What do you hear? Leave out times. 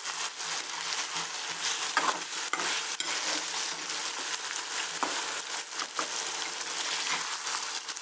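Potato pieces frying in oil and spice paste in a kadai, sizzling steadily, while a metal spatula scrapes and knocks against the pan as they are stirred.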